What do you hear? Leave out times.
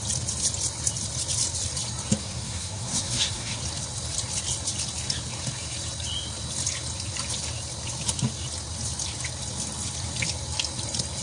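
Kitchen tap running a thin stream into a stainless-steel sink, splashing and dripping over sea cucumbers being rinsed under it, with a steady hiss and a dense crackle of small splashes.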